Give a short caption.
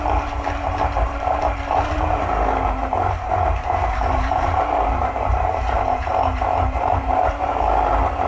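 Electric hand mixer running steadily, its beaters creaming softened butter and sugar in a stainless steel bowl: a constant motor whine over a low rumble, with many small clicks of the beaters against the metal bowl.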